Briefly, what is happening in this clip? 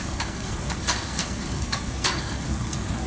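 Chicken pieces sizzling as they sear in oil in a paella pan, over a steady low rumble.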